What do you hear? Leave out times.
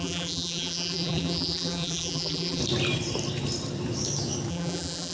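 Eating by hand: soft wet squishing as fingers mash and mix rice with thin dal on a steel plate, together with chewing and mouth sounds.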